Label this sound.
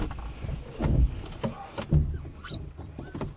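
car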